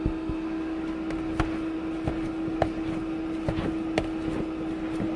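A wire potato masher pressing down into hot boiled potatoes in a plastic container, making soft irregular knocks, about one a second, as it meets the container. A steady low hum runs underneath.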